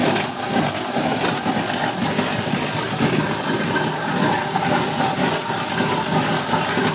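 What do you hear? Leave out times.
Fruit elevator conveyor running steadily, carrying Williams pears up out of the hopper, with a constant clatter of pears knocking against the slats and each other over the machine's motor noise.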